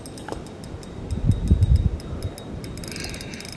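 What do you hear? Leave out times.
Fishing reel ticking in repeated bursts as a hooked fish is played and wound in.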